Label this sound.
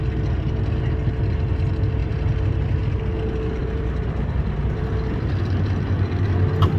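truck engine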